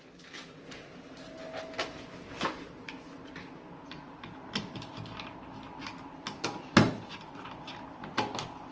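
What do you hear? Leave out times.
Irregular small clicks and taps of hands and a screwdriver working thermostat wires and plastic parts at the wall, clustered in short flurries, over a steady low hum.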